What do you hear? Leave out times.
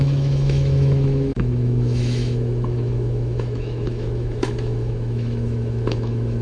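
Tennis rally.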